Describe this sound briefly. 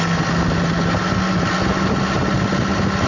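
John Deere 4239 four-cylinder diesel engine running steadily.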